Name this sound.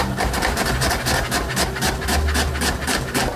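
knife chopping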